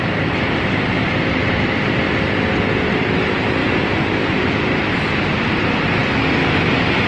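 Steady urban background noise: a constant rumble and hiss with no distinct events.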